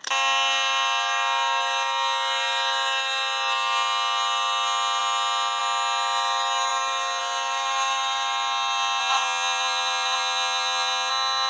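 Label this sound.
fire alarm horn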